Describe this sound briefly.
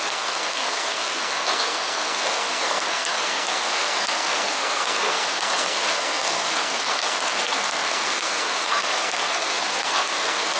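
Steady rain falling, an even hiss with many scattered individual drop ticks.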